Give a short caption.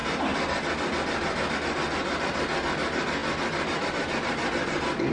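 A ghost-hunting spirit box sweeping through radio stations: a continuous hiss of static.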